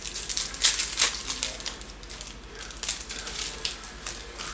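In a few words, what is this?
foil wrapper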